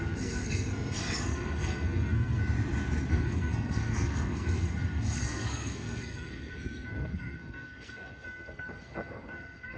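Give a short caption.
Double-stack intermodal freight cars rumbling and clacking over a road crossing, with the crossing's warning bell ringing steadily.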